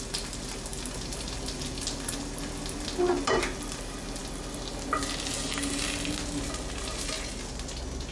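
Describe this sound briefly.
An egg sizzling in a ceramic-coated frying pan on a gas burner, the sizzle swelling and fading, with a wooden spatula scraping the pan and three sharp knocks against it.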